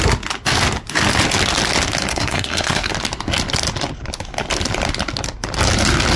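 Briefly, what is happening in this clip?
Clear plastic bags holding plastic model-kit sprues crinkling as they are handled, a continuous crackle with a few brief pauses.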